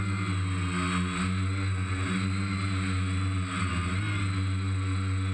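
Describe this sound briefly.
Multirotor drone's electric motors and propellers buzzing steadily, heard through the camera on board.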